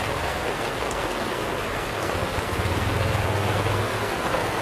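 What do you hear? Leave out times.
Heavy rain pouring down steadily as an even hiss.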